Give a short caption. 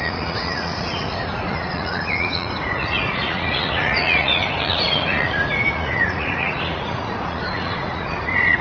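Many small birds chirping, short overlapping calls all the way through, over a steady background hiss.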